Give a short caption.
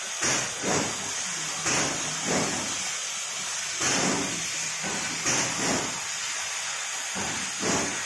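Oxy-fuel cutting torch of a CNC gas profile cutter hissing steadily.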